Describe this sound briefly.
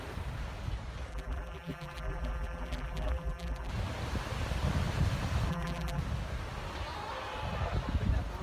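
Wind buffeting the microphone in gusts over the wash of water along the hull of a sailing schooner under way.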